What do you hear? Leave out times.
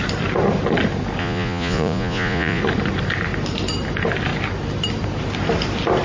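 Dry dog kibble clinking and rattling against ceramic dog bowls as it is handled.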